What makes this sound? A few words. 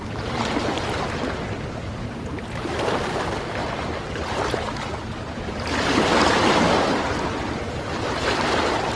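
ocean waves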